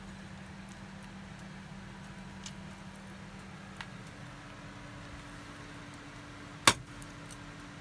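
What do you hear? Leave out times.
Meat cleaver chopping chicken on a wooden cutting board.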